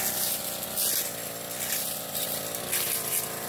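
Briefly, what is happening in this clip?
Backpack brush cutter engine running at high revs while cutting weeds, with frequent short crackles and ticks from the cutting head striking vegetation.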